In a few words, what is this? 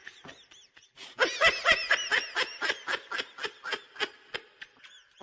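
laughter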